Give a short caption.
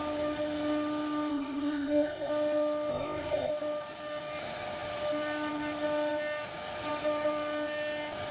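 CNC router spindle running at a steady high whine with a hiss of cutting as the bit carves wood; the lowest tone of the whine drops out and comes back several times.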